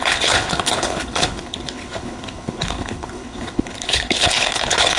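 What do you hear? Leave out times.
Foil trading-card pack wrappers crinkling and tearing as packs are opened and handled, with light clicks of cards against each other.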